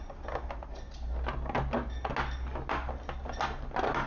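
Plastic LEGO bricks clicking and knocking as a window section and a pillar are pressed into place: a run of irregular small clicks, the sharpest about three seconds in.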